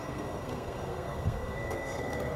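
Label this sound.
ambient noise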